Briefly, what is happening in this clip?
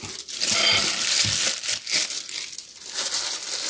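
Disposable plastic glove crinkling faintly as a gloved hand handles raw ground pork, in scattered short rustles.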